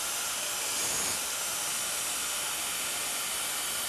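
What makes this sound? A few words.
grinder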